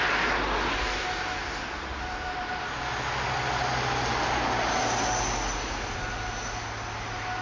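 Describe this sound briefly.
Road traffic passing, the noise swelling and fading several times, over a faint steady mechanical hum.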